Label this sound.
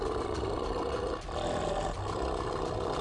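dog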